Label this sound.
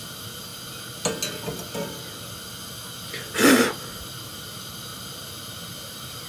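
knife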